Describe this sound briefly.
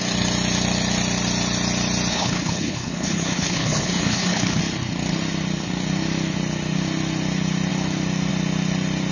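An engine running steadily.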